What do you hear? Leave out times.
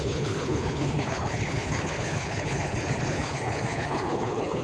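Freight train of open steel wagons rolling past.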